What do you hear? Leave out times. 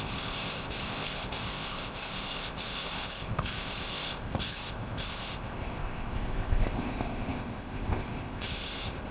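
ANI R160 mini HVLP spray gun with a 1.2 mm tip spraying black paint: a hiss of compressed air and atomised paint that starts and stops as the trigger is pulled and released.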